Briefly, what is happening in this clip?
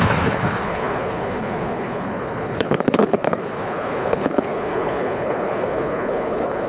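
Aerial fireworks shells bursting.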